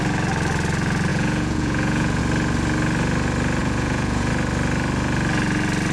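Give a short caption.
Yağmur YET-510 walk-behind tiller's engine running steadily under load as its tines churn garden soil.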